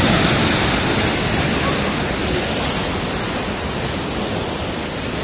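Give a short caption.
Sea surf breaking against rocks.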